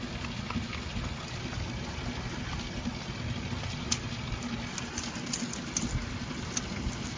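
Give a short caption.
Chickens clucking now and then, faintly.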